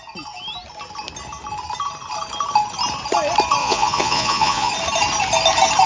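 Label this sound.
sheep bells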